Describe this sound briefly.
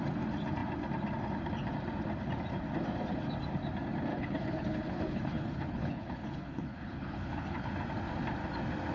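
Heavy diesel construction machine running steadily under work.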